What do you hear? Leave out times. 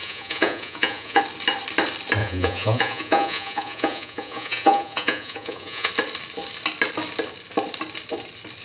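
Shallots sizzling in hot oil in a stainless steel pan, with a spatula scraping and clicking against the pan as they are stirred.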